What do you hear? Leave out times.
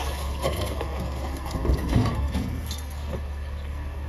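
Mack LEU CNG garbage truck with a McNeilus rear-loader body running steadily at the curb.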